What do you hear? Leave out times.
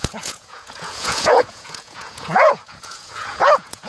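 Pig dogs bailing.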